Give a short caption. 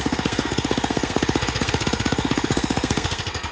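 Tecumseh single-cylinder snowblower engine running and throttled down to idle.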